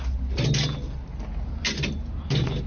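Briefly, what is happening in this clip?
Footsteps crunching on gravel, a few separate steps, over a steady low rumble. Two short hummed voice sounds fall between the steps.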